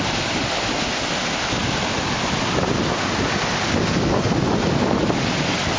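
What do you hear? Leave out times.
Sea surf.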